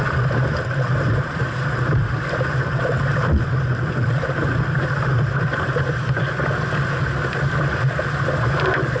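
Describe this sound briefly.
Steady rush of wind buffeting the microphone and water along the hull of a 470 sailing dinghy under way in a fresh breeze, with no break or sudden sound.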